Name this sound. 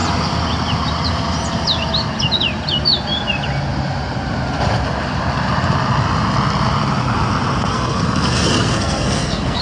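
songbird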